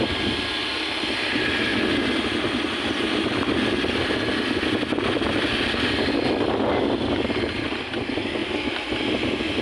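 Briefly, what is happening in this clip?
A motorcycle riding along.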